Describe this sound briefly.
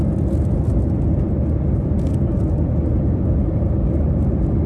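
Steady, loud airliner cabin drone in flight.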